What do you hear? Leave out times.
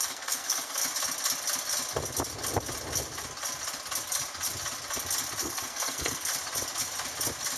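Wls50 narrow-gauge diesel locomotive's engine running steadily at low revs with a regular pulsing beat as the locomotive moves slowly.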